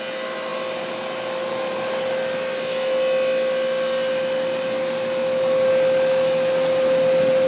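Outdoor unit of a 2009 York Latitude heat pump running in heat mode: the fan blowing air over the coil with a steady hum from the compressor, getting a little louder toward the end.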